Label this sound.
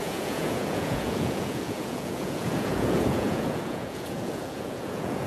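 water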